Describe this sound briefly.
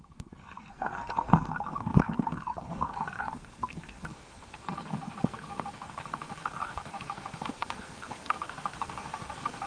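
Muffled underwater sound picked up through a waterproof compact camera submerged in a lake: gurgling water with a few dull knocks, and a faint hum that comes and goes.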